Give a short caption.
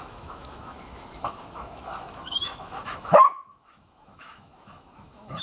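Dogs play-fighting.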